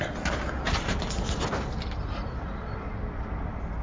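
Footsteps crunching over ash and rubble: a run of short, uneven crunches over the first two seconds, then quieter shuffling.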